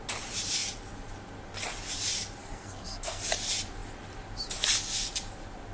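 Salt sprinkled by the spoonful onto a pot of raw chicken wings: repeated short hissing showers of grains landing on the meat, over a steady low hum.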